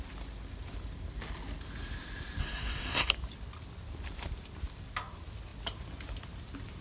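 Bicycle riding along a sandy dirt trail: a steady low rumble with scattered light clicks and rattles, and one sharper click a little over three seconds in. A faint, steady high tone runs for about a second just before that click.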